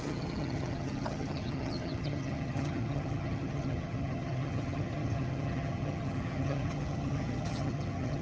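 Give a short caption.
Diesel engines of a New Holland combine harvester and a Belarus tractor running steadily side by side, a deep even drone.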